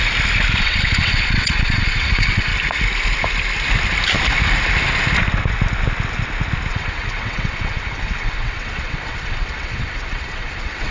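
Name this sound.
stream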